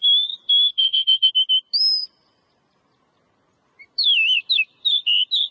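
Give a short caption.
Female oriental magpie-robin calling.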